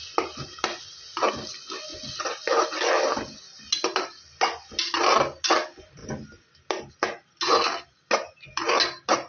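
A spatula stirring tomato paste into a green masala paste frying in oil in a pressure cooker: a run of irregular scrapes and clanks against the pot with a sizzle underneath, stopping shortly before the end.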